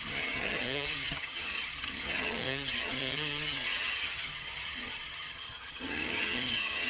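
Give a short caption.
KTM 250 EXC two-stroke enduro motorcycle engine heard from on board, revving up and falling back over and over as the throttle is opened and closed.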